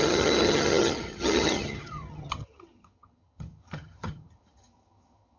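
Dyson V6 cordless vacuum's motor running on a test run after cleaning and reassembly, then cut off about two and a half seconds in, its whine falling away as the motor spins down. Three dull knocks follow about a second later.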